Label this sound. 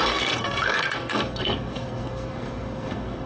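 metal hardware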